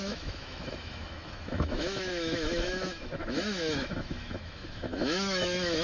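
85cc two-stroke dirt bike engine revving hard in surges. The throttle goes off and on again: the note drops away just after the start, climbs again around two seconds, falls off near three and a half seconds, then climbs and holds high near the end.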